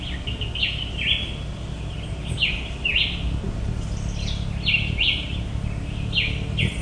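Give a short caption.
Wild birds chirping: short, sharp calls in quick runs.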